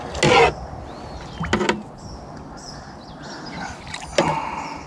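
Hooked smallmouth bass splashing at the side of a kayak: three short, sharp splashes, about half a second, just under two seconds and about four and a half seconds in.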